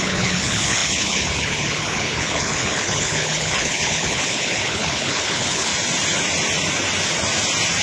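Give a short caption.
Steady rushing noise of heavy rain and floodwater flowing across a road, with the low hum of vehicle engines as a truck and a bus drive through the water.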